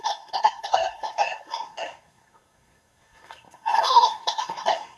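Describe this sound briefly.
A baby laughing in quick repeated high-pitched bursts.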